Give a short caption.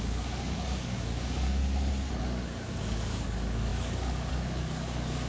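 Long-tail boat engine running steadily under way: a loud, low drone with an even rushing noise over it.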